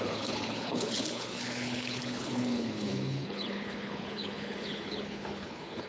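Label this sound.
trolling motor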